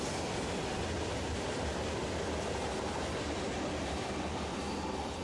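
Freight train cars rolling past on the rails, a steady rumble of wheels with some clickety-clack, easing off slightly near the end as the tail of the train moves away.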